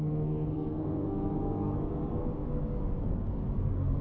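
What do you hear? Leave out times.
Corvette C7 Z06's supercharged V8 under load.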